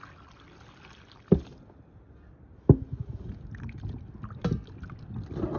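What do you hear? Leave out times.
Peeled potatoes being washed by hand in a blue enamel bowl of water: water sloshing and splashing as the potatoes are rubbed and turned.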